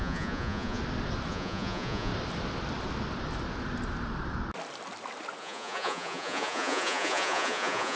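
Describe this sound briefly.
Small waves washing in on a sandy beach.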